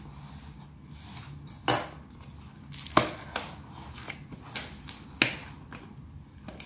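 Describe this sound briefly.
Packing tape being pulled and ripped off a cardboard shipping box.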